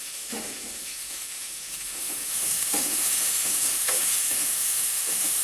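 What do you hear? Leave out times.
Chopped onions sizzling in hot oil in a stainless steel frypan, freshly added and being stirred with a wooden spatula that knocks against the pan a few times.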